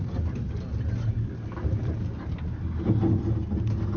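Open safari vehicle's engine running with a steady low hum as it drives through thorny bush, with branches scraping and crackling against the vehicle throughout.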